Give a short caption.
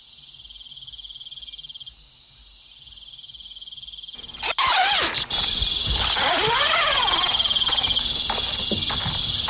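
Night ambience of crickets and insects chirping in steady high pulses.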